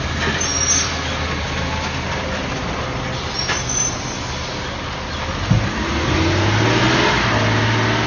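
Garbage truck engine idling on a 2018 Peterbilt 520, then revving up as the truck pulls away about five and a half seconds in, just after a sharp knock. It grows louder while accelerating and fades near the end.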